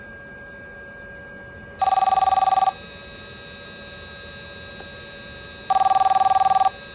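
DiamondTel Model 92 car phone ringing for an incoming call: two rings about four seconds apart, each a warbling two-tone trill just under a second long.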